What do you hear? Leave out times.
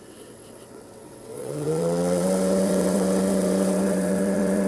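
Two-stroke engine of a Pegasus Quasar flex-wing microlight trike idling while taxiing, with a few brief throttle blips.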